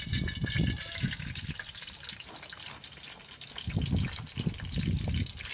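Hot oil sizzling in a black iron wok, loudest at the start and slowly easing off. Bursts of low rumble come through in the first second and again in the second half.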